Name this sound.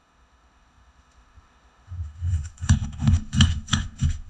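knife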